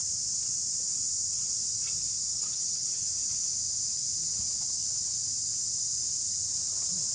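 Steady high-pitched insect chorus droning without a break, with faint low rustles underneath.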